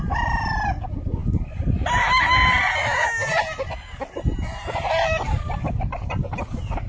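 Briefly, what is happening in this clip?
Gamecock roosters crowing one after another.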